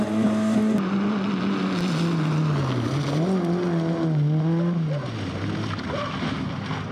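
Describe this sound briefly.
Small rally hatchback engines driven hard on a stage, one car after another: revs rising and falling quickly through corners.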